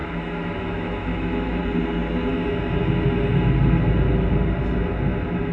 Vilnius, Lithuania, metallic stairs at the bridge
metallic staircase for pedestrians on the bridge. contact microphone recording